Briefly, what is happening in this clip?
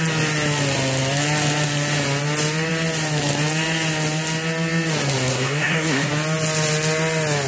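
RedMax BZG260TS string trimmer's two-stroke engine cutting weeds.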